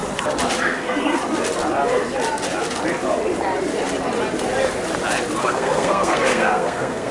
Market square, Broni (PV), Italy - Sunday morning open air market
Open air market in the small town of Broni. Quiet people passing by and talking, sellers from different parts of the world call out for shoppers to buy their goods (fruit, vegetable, cheese) by repeating the same leit motiv endelssly ("la vera toma del Piemonte, Varallo Sesia")
Province of Pavia, Italy, 21 October 2012, 10:00